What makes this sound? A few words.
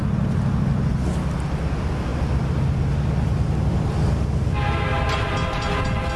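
train horn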